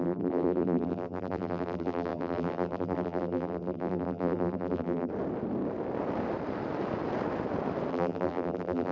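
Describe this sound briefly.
Steady rush of airflow over the onboard camera of a 3-metre Ka8b model glider in flight, with no motor tone heard.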